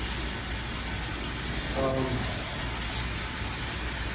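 Kitchen tap running steadily into the sink while dough is washed off hands under it, a steady hiss of water. A brief pitched sound comes about two seconds in.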